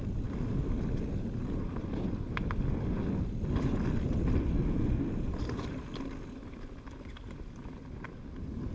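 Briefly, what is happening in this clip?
Mountain bike ridden fast on dirt singletrack.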